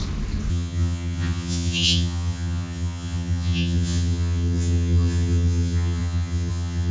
This is a mix of audio I put together to create some cave ambiance. It features a low rumble and wind along with the echos of running and dripping water.